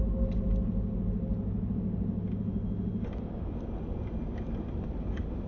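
Pickup truck driving on a gravel road, heard from inside the cab: a steady rumble of engine and tyres, with a few light ticks. The rumble eases a little about halfway through.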